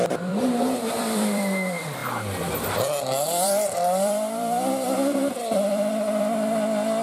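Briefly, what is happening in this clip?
Rally cars at full throttle one after another, engines revving up through the gears with a sudden drop in pitch at each upshift.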